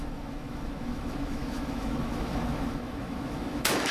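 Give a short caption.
A steady low drone, like a running motor, with light clicks of a ramrod working in a muzzleloader pistol's barrel.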